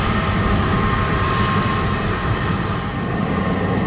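Boeing 767-200ER's twin jet engines running at takeoff power during the takeoff roll: a steady rumble with a high engine whine over it.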